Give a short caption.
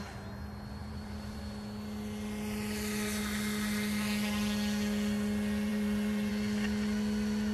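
OMP Hobby M1 electric RC helicopter flying: a steady rotor and motor hum, with a whoosh of the blades that swells as it comes close.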